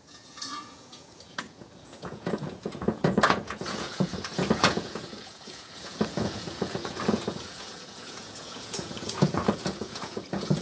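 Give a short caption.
Water poured in a stream into an aluminium cooking pot, splashing as the pot fills.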